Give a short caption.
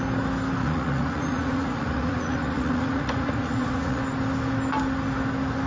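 A wooden spatula stirring sesame seeds dry in a nonstick pan.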